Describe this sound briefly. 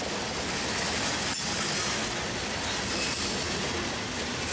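Freight train of gondola cars rolling past, steel wheels clattering over the rails.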